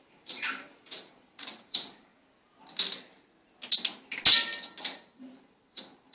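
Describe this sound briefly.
A bottle cap batted around by two kittens on a hard tiled floor: irregular light clicks and taps.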